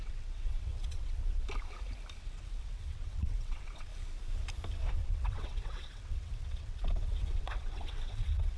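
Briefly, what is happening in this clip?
Kayak paddle strokes: double-bladed paddles dipping and splashing in the sea beside a plastic sit-on-top kayak, with irregular short splashes and knocks. A steady low rumble runs underneath.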